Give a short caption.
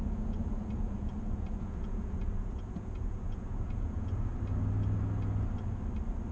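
Steady road, tyre and drivetrain noise inside the cab of a 2020 GMC Sierra 1500 AT4 pickup cruising at highway speed. A faint, regular ticking runs through much of it.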